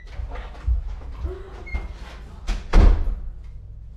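Soft footsteps on a hallway floor, then a sharp, loud click of a door latch about three seconds in as an interior door is opened.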